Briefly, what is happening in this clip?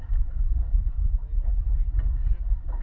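Pedal boat under way on a lake: a steady low rumble of wind on the microphone of a bow-mounted action camera, with light water splashing against the hull.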